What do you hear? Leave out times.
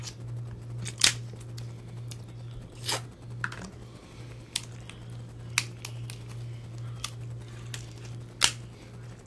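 Boiled crab leg shells cracked and snapped apart by hand: a dozen or so sharp, irregular cracks, over a steady low hum.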